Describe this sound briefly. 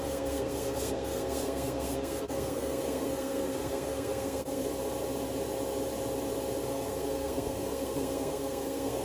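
Steady hum and rush of air from an airbrush painting setup, with a constant mid-pitched tone from its motor, as an airbrush sprays black primer onto a small plastic model part.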